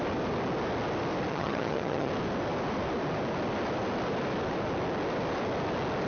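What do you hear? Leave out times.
Loud, steady rush of wind and road noise from a car driving at freeway speed.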